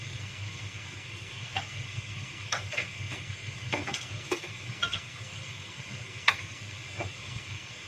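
Wok of boiling water steaming under a domed metal lid on a gas burner: a steady low hiss and hum with scattered light clicks and ticks, the sharpest about two thirds of the way in.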